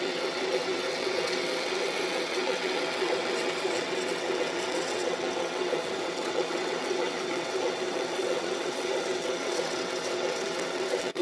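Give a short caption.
On30 model steam locomotive running on track.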